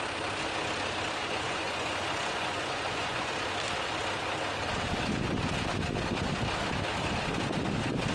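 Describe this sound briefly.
Diesel railcars of a Sanriku Railway 36-R3 and 36-700 train idling with a steady engine hum.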